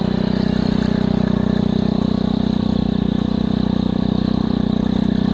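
Gas string trimmer engine running steadily.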